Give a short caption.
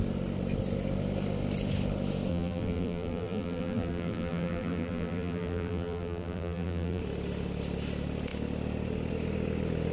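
An engine running steadily with slight shifts in pitch, with a few brief clatters and scrapes.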